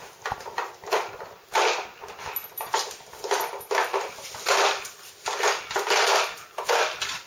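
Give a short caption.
Dog pawing and nosing at a Nina Ottosson Dog Casino plastic treat puzzle, working to open its drawers, with irregular clattering knocks of hard plastic, some much louder than others.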